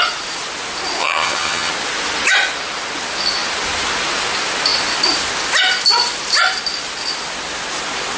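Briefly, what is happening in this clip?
A small dog yapping: about eight short, high barks at uneven intervals, some in quick succession, over a steady hiss.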